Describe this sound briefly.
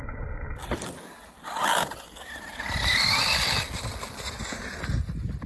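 ARRMA 6S brushless RC car driving over rough ground.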